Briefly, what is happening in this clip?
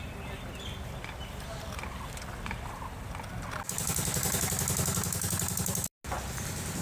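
A low steady rumble.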